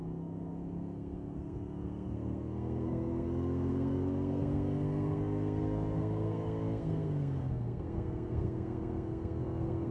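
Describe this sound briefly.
1982 Moto Guzzi 850 Le Mans III's air-cooled V-twin, through Lafranconi Riservato Competizioni exhausts, heard from inside the rider's jacket pocket with wind noise and valvetrain sound.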